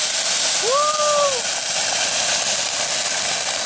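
Water poured into a hot pot of dry-fried shallots, garlic, galangal and turmeric, hissing and steaming loudly as it hits the hot metal and aromatics, the hiss easing off near the end. About a second in, a short rising-and-falling voice sound.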